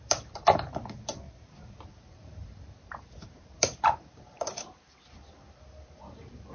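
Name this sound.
watercolour set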